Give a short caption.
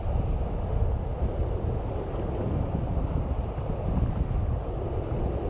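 Steady rush of turbulent tailwater pouring out below a hydroelectric dam with its generators running, with wind buffeting the microphone.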